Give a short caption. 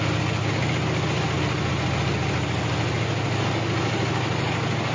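Sawmill band saw running and cutting through a teak log: a steady machine drone with the hiss of the blade in the wood.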